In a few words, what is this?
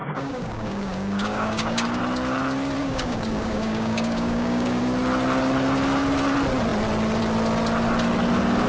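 truck engine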